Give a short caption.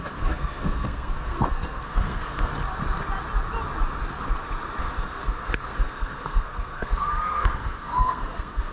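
Water sloshing and splashing around a log flume boat as it floats through the flume's water channel, over a steady low rumble.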